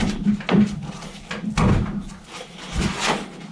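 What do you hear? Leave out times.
Razor-blade scraping along the edge of a Royalex canoe hull, taking off thick built-up gunk where the gunwales were removed.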